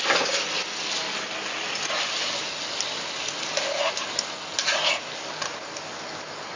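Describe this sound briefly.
Spaghetti sizzling in a hot nonstick frying pan, with metal tongs scraping against the pan a few times as the noodles are lifted out.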